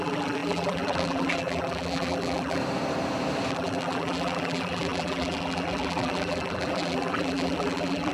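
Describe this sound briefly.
Steady drone of a longliner's engine and deck machinery as the line is hauled aboard.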